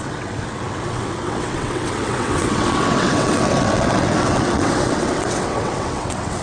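Rushing noise of a passing vehicle, swelling to a peak about three and a half seconds in and then fading, with a faint steady tone through the loudest part.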